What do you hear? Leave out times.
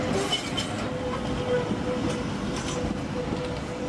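Manx Electric Railway electric tramcars running on the track.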